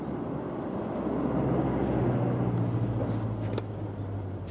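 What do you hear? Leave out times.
A road vehicle going past.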